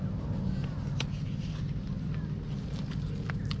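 Steady low rumbling noise with a few faint sharp clicks.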